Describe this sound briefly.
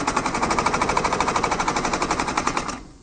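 Industrial sewing machine stitching rows of double-diamond lines through foam-backed upholstery material.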